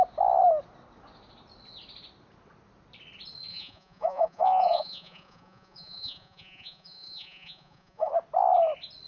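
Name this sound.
dove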